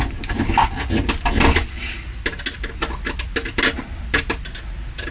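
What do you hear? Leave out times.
Small screwdriver tightening the brass earth terminal screw of a plastic ceiling rose: faint irregular clicks and scrapes of the blade in the screw head.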